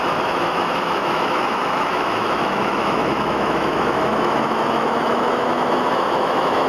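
Box delivery truck's engine running as the truck moves off, loud and steady, with a faint tone that slowly rises in pitch in the second half.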